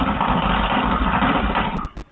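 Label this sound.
hookah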